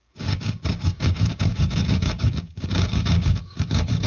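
Hand drywall jab saw cutting through sheetrock in quick back-and-forth rasping strokes, with a brief pause a little past halfway.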